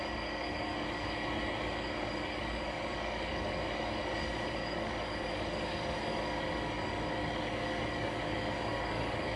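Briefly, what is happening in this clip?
Street snow-removal blower running steadily, a dense mechanical rumble with high held whines, growing slowly louder as it approaches.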